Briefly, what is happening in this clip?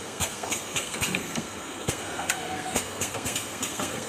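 Automatic bucket filling and packing line machinery running: a steady mechanical rattle with many irregular sharp clicks and knocks.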